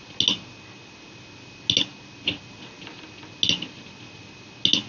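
Four computer mouse clicks, roughly a second and a half apart, each a quick double snap of press and release, with near silence between them.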